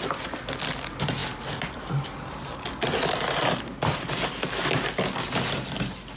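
Cardboard and foam packaging being handled: irregular rustling and crinkling, with scattered clicks and scrapes.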